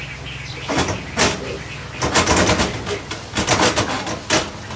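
Pigs in a pen, the piglets jostling around the sow and letting out a run of short squeals and grunts in several clusters, over a steady low drone.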